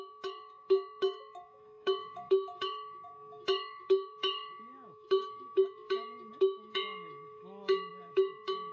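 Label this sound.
camel bell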